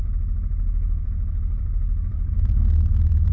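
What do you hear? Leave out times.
CFMoto Gladiator X8 ATV's V-twin engine idling.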